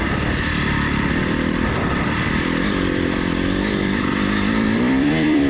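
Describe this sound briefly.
Honda CRF250R dirt bike's four-stroke single-cylinder engine running under load while being ridden, its pitch rising and falling over and over as the throttle is opened and closed.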